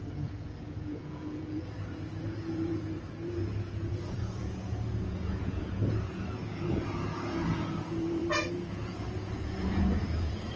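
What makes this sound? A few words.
bus engine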